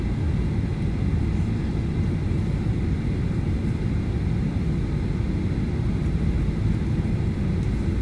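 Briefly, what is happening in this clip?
Jet airliner's engines heard from inside the cabin while taxiing: a steady low rumble with faint steady whining tones above it.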